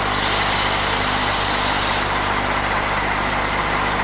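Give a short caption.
Distant RENFE 321-series diesel-electric locomotive running as it hauls a train of hopper wagons, heard as a steady low hum under an even hiss.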